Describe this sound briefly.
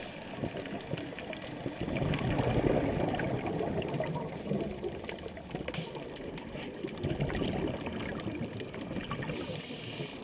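Scuba regulator breathing heard underwater.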